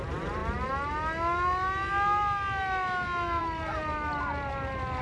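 Siren of an antique fire engine winding up in pitch for about two and a half seconds, then slowly winding down.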